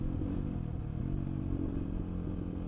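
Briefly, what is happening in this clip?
Kawasaki KLX 150's single-cylinder four-stroke engine, tuned for more power without a bore-up, pulling hard under acceleration.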